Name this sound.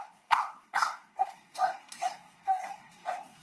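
dog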